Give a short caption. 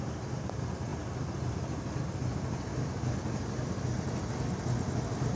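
Indian Railways WDG4G diesel freight locomotive passing close by on an adjacent track: a steady low engine rumble under rolling rail and wheel noise that slowly grows louder.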